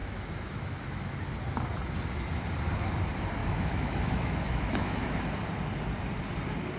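Steady outdoor road-traffic noise, a continuous rumble and hiss with a few faint clicks.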